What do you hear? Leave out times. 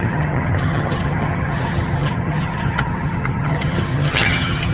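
A fishing rod being cast.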